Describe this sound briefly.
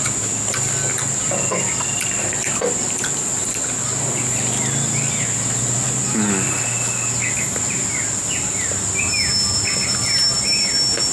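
Scattered short bird calls, typical of chickens, over a steady high whine, with small clicks and taps of fingers and rice against a plate.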